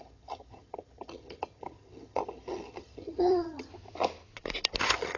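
Wooden toy train track pieces clicking and knocking together as they are handled and fitted, with a louder burst of knocking and scraping near the end. A child's voice babbles briefly partway through.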